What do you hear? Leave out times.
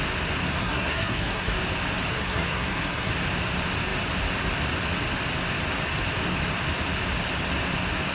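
Steady background hiss and low hum of room tone, with no distinct events.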